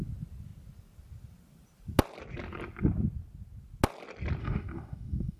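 Two shots from a 9mm Glock 43 pistol, about two seconds apart. Each is a sharp crack followed by a short fading echo.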